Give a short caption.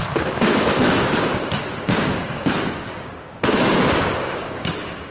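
Aerial fireworks shells bursting close by in rapid succession.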